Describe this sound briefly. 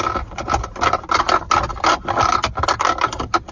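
Rapid fingernail scratching and tapping on a car's sun visor and fabric headliner, a dense run of scrapes and clicks broken by a few short pauses.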